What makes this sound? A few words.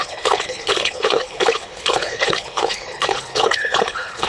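dog drinking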